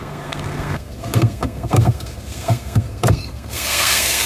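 A series of clunks and knocks from hands working around a small mobile CB radio mounted inside a Jeep's cabin, then about a second of steady hiss near the end that cuts off abruptly.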